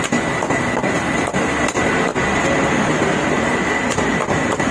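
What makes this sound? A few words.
knocking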